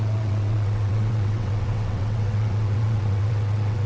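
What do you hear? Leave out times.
Twin 7.4-litre MerCruiser big-block V8 engines of a Sea Ray 330 Sundancer running steadily at cruising speed, a constant low hum under the rush of wind and water as the boat runs across the lake.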